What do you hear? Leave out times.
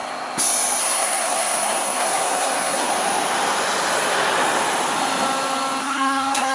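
Hydraulic bin lifter and its electric pump on a battery-electric Manco ElectriCat 8.0 rear-load rubbish truck, with steady machine tones running throughout.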